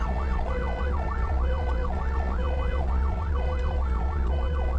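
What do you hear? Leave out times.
Fire engine siren sounding continuously in repeating stepped tones, heard from inside the truck's cab, over the steady low rumble of the truck's engine and tyres on the road.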